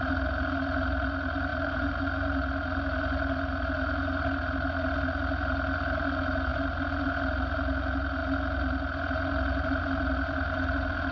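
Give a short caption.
Sport motorcycle engine idling steadily, heard close up from a camera mounted on the bike, with no revving.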